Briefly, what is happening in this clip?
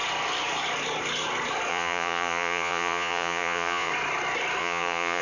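Small gas engine of a hydraulic log splitter running steadily while the ram drives the wedge down into a log.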